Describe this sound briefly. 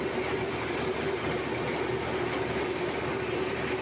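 Zoomlion tracked rice combine harvester running steadily while cutting and threshing paddy: continuous engine and machinery noise with a constant hum, heard close up from the operator's position.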